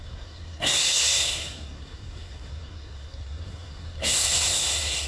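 A woman's forceful exhalations during crunches: two sharp, breathy breaths out about three seconds apart, each fading over about a second as she curls up.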